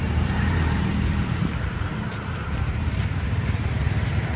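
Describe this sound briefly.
Motor vehicle engines running in street traffic: a steady low hum with road noise.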